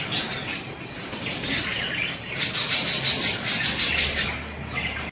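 Caged budgerigars chirping and chattering, then a fast, even run of about six high notes a second for about two seconds. The sound cuts out briefly near the end.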